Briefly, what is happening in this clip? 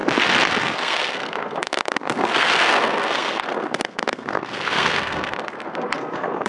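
Professional fireworks display: rapid sharp cracks and bangs in close succession.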